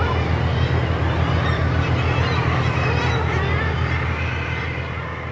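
Seabird breeding colony of common guillemots: many birds calling at once in a dense, overlapping chorus over a steady low rumble, fading out near the end.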